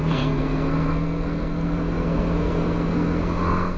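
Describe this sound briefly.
BMW G310GS motorcycle's 313 cc single-cylinder engine running under way at steady moderate revs. The pitch rises a little and eases off.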